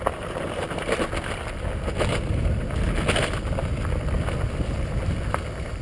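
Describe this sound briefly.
Bicycle rolling over a rough, rocky dirt trail: a steady rumble of wind on the microphone and tyre and frame noise, broken by several sharp knocks and rattles as the bike jolts over bumps.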